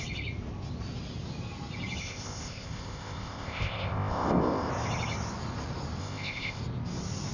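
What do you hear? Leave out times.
Aerosol primer spray can hissing in long spurts.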